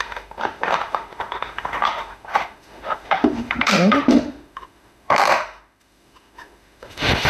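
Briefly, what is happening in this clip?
Purpleheart wooden dice tower pieces being handled and taken apart: a run of short wood-on-wood scrapes and knocks.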